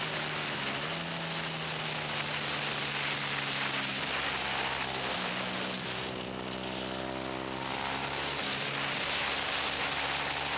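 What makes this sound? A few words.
motorcycle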